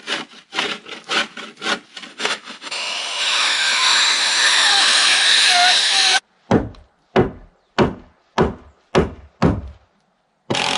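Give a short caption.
Wood framing carpentry.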